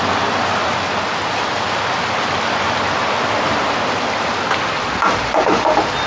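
Steady rushing of a shallow river running over riffles. About five seconds in, a quick run of four or five sharp clinks.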